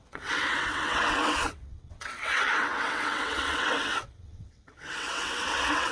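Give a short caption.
Sawdust being swept by hand off the freshly sawn face of a box elder log.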